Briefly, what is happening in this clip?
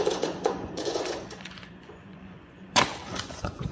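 Cardboard box being handled and opened by hand: flaps scraping and crumpled packing paper rustling, broken by sharp taps and clicks.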